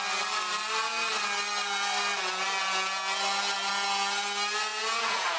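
Gas chainsaws cutting through logs, the engine note held steady under load, then falling away about five seconds in as the cut finishes and the saw is lifted clear.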